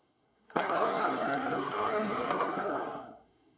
Sound effects > Objects / House appliances
Door Stopper Fling
Me flinging a door stopper to make it go boioioioing.
stretch, pull